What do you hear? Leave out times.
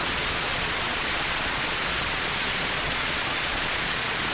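Steady, even hiss with nothing else in it: background noise of the recording alone.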